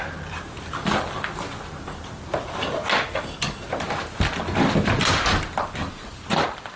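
Irregular knocks and bumps of a new vinyl exterior door being handled and fitted into its framed opening, a few sharp raps spread through, the loudest near the end.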